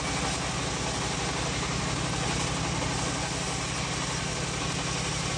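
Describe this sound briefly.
Homemade engine-driven bandsaw mill running steadily while its blade rips a teak beam lengthwise, the engine's drone and the blade's cutting noise continuous.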